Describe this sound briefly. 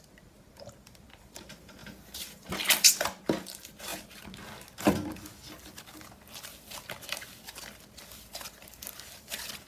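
Hands squeezing, pressing and poking a thick cream-coloured slime: a steady run of small sticky crackles and squelches, with a few louder pops scattered through.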